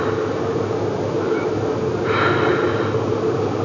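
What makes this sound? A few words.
breathing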